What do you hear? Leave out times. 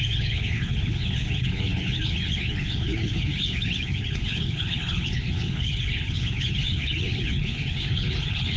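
Many red-whiskered bulbuls singing at once: a dense, unbroken chorus of high chirps over a steady low rumble.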